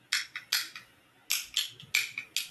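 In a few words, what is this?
spoons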